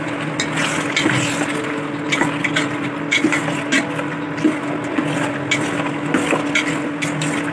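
Spatula stirring and scraping spiced chicken pieces in a stainless steel pot: irregular knocks and scrapes against the metal, over a steady low hum.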